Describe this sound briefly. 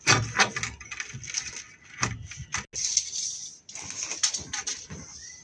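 Hand-tool work on timber formwork boards: a string of sharp knocks and clatter of a hammer and boards.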